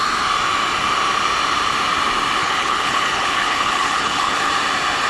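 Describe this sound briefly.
Handheld electric heat gun running steadily, its fan blowing hot air to push wet epoxy resin across a poured painting. A constant, even rush of air.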